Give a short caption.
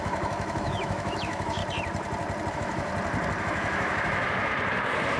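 Motor vehicle engines on a road.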